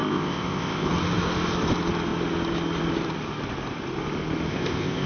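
Honda Dio scooter's small engine running at a steady low note while riding, over road rumble. The note drops away briefly a little past the middle, then returns.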